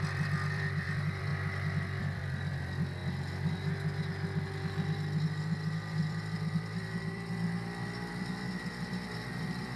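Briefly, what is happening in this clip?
1965 Johnson 3 hp two-stroke outboard motor running in a test barrel of water, its engine speed rising and easing off a few times.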